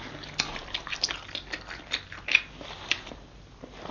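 Wet chewing and mouth clicks while eating sauce-coated king crab meat, a scatter of short sharp smacks that thins out near the end.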